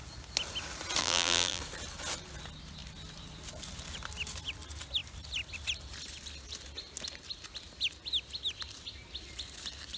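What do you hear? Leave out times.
Ducklings peeping.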